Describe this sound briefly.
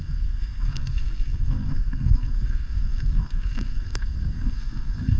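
Muffled underwater rumble of water moving against a submerged camera as a freediver swims over the seabed, with scattered light clicks.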